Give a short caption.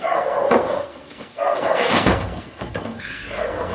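Polystyrene foam packing blocks squeaking and scraping as they are worked loose from a dough-roller pasta machine. The sound comes as many short rubbing scrapes.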